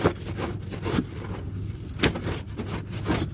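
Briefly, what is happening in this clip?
Wet clothes being hand-washed on the floor.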